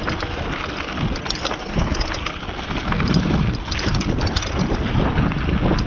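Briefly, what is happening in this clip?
Mountain bike riding down a dirt singletrack: tyres crunching over dirt, with many small rattles and clicks from the bike over bumps.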